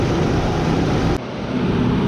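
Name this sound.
truck engine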